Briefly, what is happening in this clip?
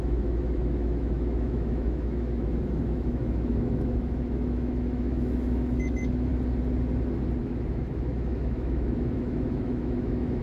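Steady engine and road noise of a vehicle travelling along a highway, with a low hum throughout.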